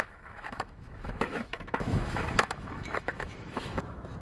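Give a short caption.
Skateboard rolling on a concrete skatepark, broken by many sharp clacks of the trucks and board hitting the ledge and the ground during 50-50 grind attempts.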